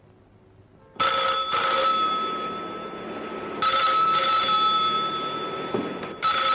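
Desk telephone ringing: three double rings, about two and a half seconds apart, each lasting about a second. The ringing stops when the handset is picked up.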